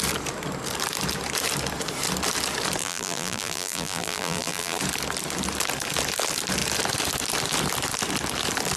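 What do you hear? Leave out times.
Plastic food packaging crinkling as it is handled, in uneven crackles that grow louder and softer.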